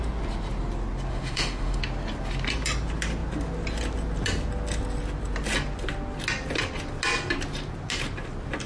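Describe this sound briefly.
Metal tools clicking and clinking against a bicycle's front derailleur, frame and chain as a hex key and screwdriver are worked on the derailleur: irregular sharp metallic taps and rattles.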